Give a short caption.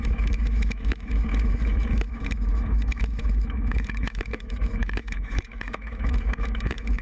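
Mountain bike riding a dirt singletrack, heard through a handlebar-mounted GoPro: a loud, steady low buffeting of wind and vibration on the camera, with frequent knocks and rattles as the bike goes over bumps.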